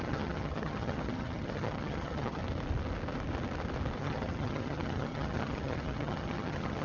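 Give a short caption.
Steady rain falling.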